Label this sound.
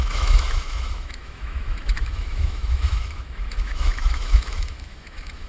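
skis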